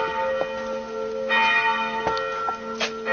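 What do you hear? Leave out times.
Church bell tolling.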